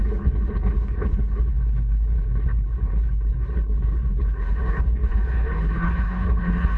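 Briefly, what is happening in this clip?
Honda Civic race car's four-cylinder engine heard from inside the cabin.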